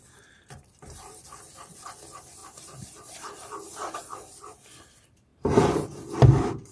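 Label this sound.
spoon stirring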